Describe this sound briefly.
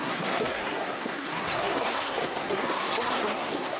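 Water rushing along a coffee wet mill's concrete grading channel, with irregular splashes as a wooden pole is raked back and forth through the de-pulped coffee beans in the water.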